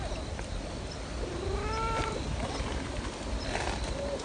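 A cat gives one short, faint meow about one and a half seconds in, rising slightly in pitch.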